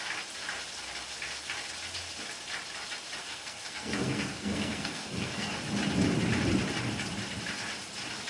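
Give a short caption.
Steady rain falling on flat rooftops.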